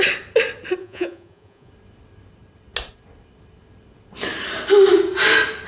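A woman's short gasping sobs, then a single sharp click about two and a half seconds in, then louder strained crying.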